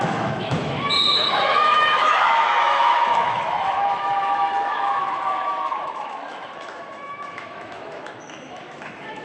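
Volleyball rally in a gym: the ball is struck, then high-pitched shouts and cheers from players and spectators follow as the point ends. They die down over the last few seconds.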